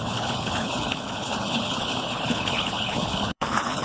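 Steady rush and splash of water from a small garden-pond waterfall spilling into the pond. The sound cuts out for an instant about three and a half seconds in.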